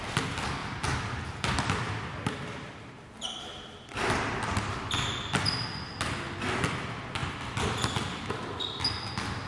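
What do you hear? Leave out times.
Basketballs bouncing repeatedly on a gym floor, with brief high squeaks now and then.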